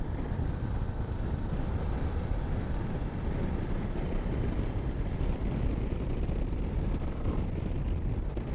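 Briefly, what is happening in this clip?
TVS Apache RR310's single-cylinder engine running at road speed under a heavy wind rumble on the bike-mounted camera's microphone.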